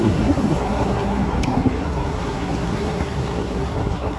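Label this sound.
car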